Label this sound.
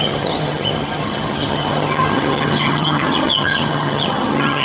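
bee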